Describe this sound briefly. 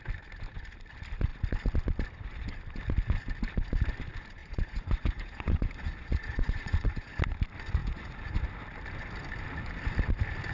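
Downhill mountain bike ridden fast over loose gravel and rough grassy singletrack: tyre noise over the ground with frequent sharp knocks and clatter from the bike over bumps, and wind on the microphone.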